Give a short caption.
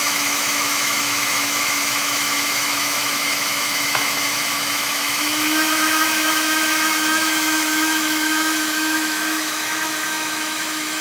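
Vitamix blender motor running on high, blending a thick mix of raw cashews, beans and broth.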